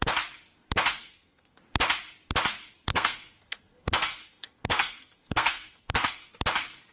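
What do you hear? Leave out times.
Semi-automatic pistol firing live rounds on an indoor range: about two dozen single shots, each with a short echoing tail.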